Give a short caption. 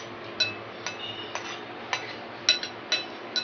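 Metal spoon clinking and scraping against a bowl while eating, a quick irregular run of sharp clinks, each with a brief ring.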